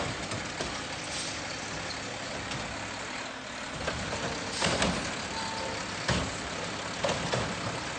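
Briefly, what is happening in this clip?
Mack LEU McNeilus Pacific front-loader garbage truck running as its front arms lift a cart over the cab.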